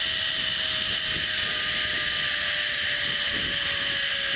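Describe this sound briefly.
Zipline trolley pulleys running along the steel cable, with a whine that slowly falls in pitch, under heavy wind rushing and buffeting the microphone.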